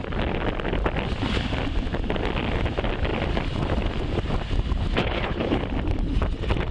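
The International 345 V8 gas engine of a 1979 International 1624 dump truck running steadily, largely covered by heavy wind buffeting the microphone.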